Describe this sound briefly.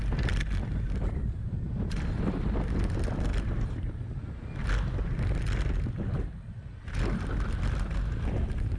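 Wind rushing over the microphone of a camera riding on a mountain bike going down a dirt trail, with knocks and rattles as the bike goes over bumps.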